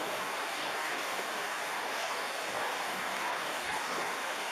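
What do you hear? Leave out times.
Tsunami floodwater flowing steadily through a flooded street, a constant hiss of running water.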